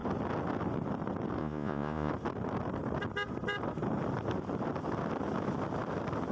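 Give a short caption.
Steady wind rush over the microphone and road noise from a motor scooter under way.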